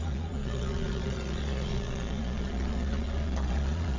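The car's small 800cc turbocharged engine running at low revs as the car pulls away, its pitch dipping and rising gently several times with the throttle.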